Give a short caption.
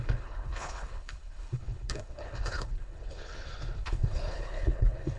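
Scraping, rubbing and irregular light knocks of a person's clothes and body against rough concrete while squeezing through a narrow opening in a confined space.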